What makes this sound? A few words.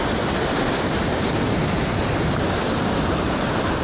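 ocean waves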